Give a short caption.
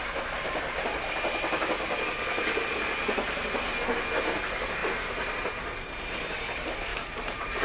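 LEGO EV3 motors whining as the remote-controlled omni-wheel robot drives across a wooden floor.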